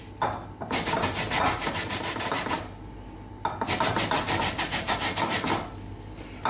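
Orange peel being grated on a metal grating plate set in a plastic grater: rapid back-and-forth scraping strokes in runs, with short pauses about two and a half and five and a half seconds in.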